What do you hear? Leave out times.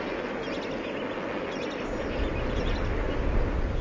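A large flock of lesser flamingos calling, a dense din of many overlapping calls.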